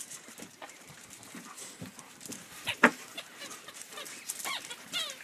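German Shepherd puppies at play, with scattered scuffles and clicks and a sharp knock about three seconds in; near the end a puppy gives a quick run of short, high whines that rise and fall.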